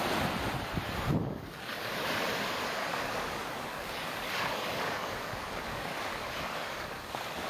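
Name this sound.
waves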